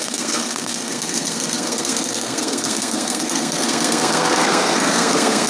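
Stick (shielded metal arc) welding arc crackling steadily as a bead is run along a seam in steel sheet, with one sharper pop about three-quarters of the way through.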